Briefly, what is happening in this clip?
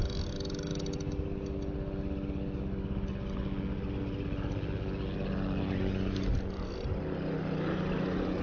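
A steady engine drone with several even pitches.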